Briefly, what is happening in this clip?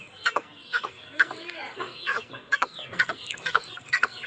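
Young Aseel chicks peeping.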